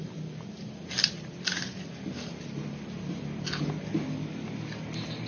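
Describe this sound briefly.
A child biting and chewing a puffy kerupuk cracker.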